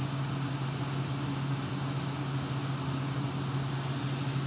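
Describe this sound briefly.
Fidget spinner spinning, a steady whirring hum with a faint high whine from its bearing.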